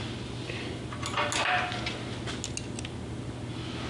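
A small metal pick clicking and clinking against a V-twin engine's steel cam sprocket and cylinder head: a cluster of sharp taps with one short ringing clink about one and a half seconds in, then a few lighter clicks, over a steady low hum.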